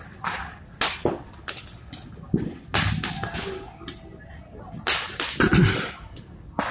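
Fireworks and firecrackers going off: irregular sharp bangs and cracks, the loudest a deeper boom about five and a half seconds in, with a faint falling whistle about two and a half seconds in.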